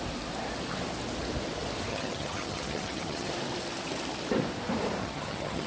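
Steady hiss of heavy rain and running floodwater, with one brief louder swell about four and a half seconds in.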